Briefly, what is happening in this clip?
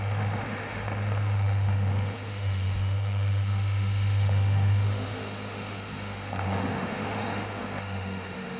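Electric outboard motor on a small boat running past, a steady low hum that swells and fades, over wind on the microphone, with a few bird chirps.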